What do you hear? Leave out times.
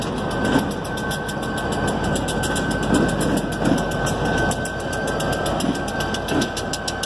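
CSX EMD GP-series (geep) diesel-electric locomotives running, their two-stroke diesel engines making a steady mechanical drone, with a thin high whine through much of it.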